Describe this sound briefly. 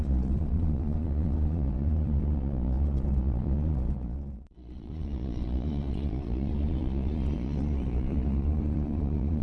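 Lexus GX470 driving on the road: a steady low rumble of road and engine noise.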